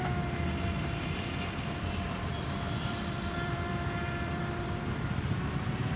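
Electric motor and air propeller of a homemade RC airboat, whining steadily. The pitch rises and falls back right at the start, holds level, and lifts slightly near the end, over a low background rumble.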